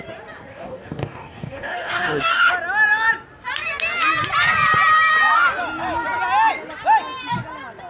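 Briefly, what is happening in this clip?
Girls' voices shouting and calling during a football match, high-pitched.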